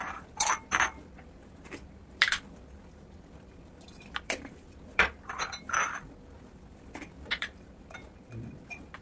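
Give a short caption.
Glass jars and a cut-glass bowl clinking and knocking against each other and the countertop as they are picked up and set down.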